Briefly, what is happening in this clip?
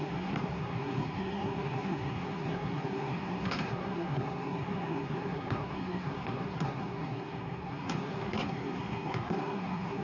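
Ground pork and onions sizzling in an enamel pot while a metal spoon stirs them, knocking and scraping against the pot in frequent short clicks, over a steady hum.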